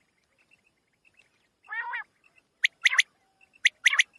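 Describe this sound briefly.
Common quail calls, repeated with short silences between.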